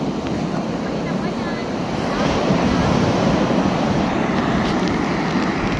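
Surf breaking and washing up on a beach, with wind buffeting the microphone. The surf swells louder about two seconds in as a wave crashes.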